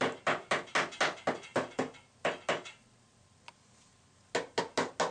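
Hammer tapping a wooden drawer's back panel down into its glued channel to seat it flush: quick light taps about five a second, a pause of about a second and a half past the middle, then rapid tapping again near the end.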